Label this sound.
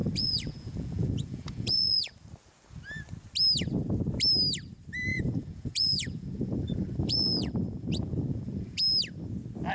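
bird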